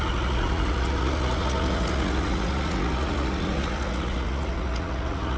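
Kubota MU4501 tractor's four-cylinder diesel engine running steadily while pulling a two-bottom mouldboard plough through soil.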